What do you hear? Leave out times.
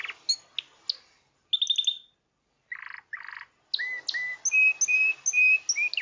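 Domestic canary singing.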